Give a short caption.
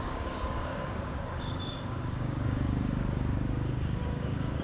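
Road traffic noise: a steady low rumble of vehicles.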